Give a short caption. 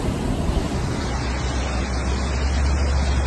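Storm waves crashing over a seafront promenade, a dense rush of noise.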